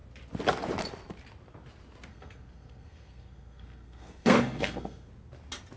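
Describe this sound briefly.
Two loud thuds.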